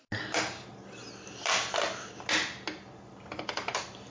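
AIO liquid cooler's pump head being twisted and worked loose from the CPU: irregular creaks and sharp clicks, ending in a quick run of small clicks, a creaking, croaking sound like an audio clip from The Grudge.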